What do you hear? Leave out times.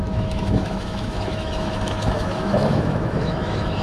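Wind on the microphone and water lapping at a small fishing boat, over a steady low hum.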